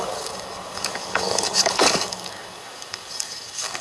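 Campfire embers crackling: scattered small snaps of burning wood, with one loud pop about two seconds in.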